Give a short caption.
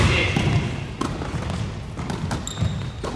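Volleyballs struck by hand and bouncing on a sports hall floor, a string of short sharp hits through the whole stretch, with young players calling out and chattering. It all echoes in a large hall.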